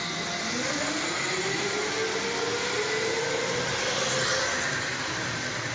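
Go-karts running on a track, one accelerating with its engine pitch rising steadily over about four seconds, then levelling off.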